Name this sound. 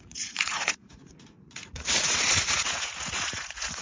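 aluminium foil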